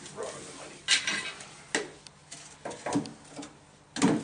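PVC pipe and a hacksaw being handled: a series of irregular sharp clattering knocks, the loudest about a second in and near the end, as the saw is put to the pipe and begins cutting.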